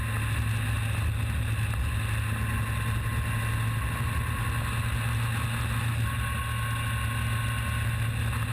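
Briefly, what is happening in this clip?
A vehicle engine running loud and steady at an almost constant pitch, with only slight drifts in its higher tones and no sharp revs, as heard from a camera riding on the vehicle.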